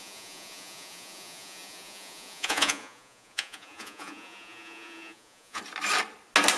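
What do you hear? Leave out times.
Mechanical clicks and clunks from a Technics RS-TR170 double cassette deck as its transport keys are worked and the Deck 2 cassette door is opened and shut: about six separate clusters of sharp clicks, some with a short whirr, with a faint steady hiss between them.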